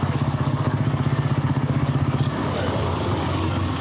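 A vintage cycle-car engine running with a fast, even beat; about two and a half seconds in the beat fades and a steadier, slightly quieter engine drone carries on.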